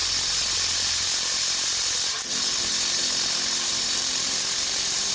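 Meltank cordless impact wrench hammering continuously on a bolt set to about 300 Nm (30 kg·m), with a brief break in the hammering about two and a half seconds in. The tool cannot manage that torque.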